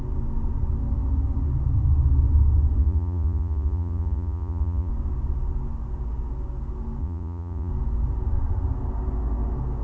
Molėtai, Lithuania, a sculpture
metallic sculpture of a fish on a bank. geophone recording: town in low frequencies
Utenos apskritis, Lietuva, 24 June